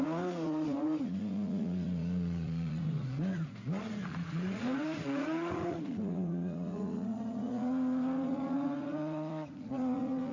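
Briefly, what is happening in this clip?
Rally car engine revving hard, its pitch climbing and dropping again and again as it accelerates, changes gear and slows on a wet stage.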